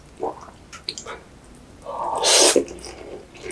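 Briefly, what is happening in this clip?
Close-miked eating sounds of jajang ramen noodles: small wet chewing clicks throughout.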